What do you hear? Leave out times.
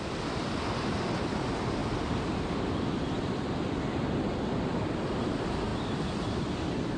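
Surf washing up a sandy beach, a steady rush of breaking whitewater that swells and eases as waves run in, with wind buffeting the microphone.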